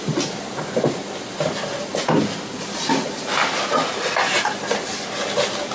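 Scattered light knocks, clicks and rubbing of plywood pieces being handled and set down on a workbench, irregular, with a slightly louder knock about two seconds in.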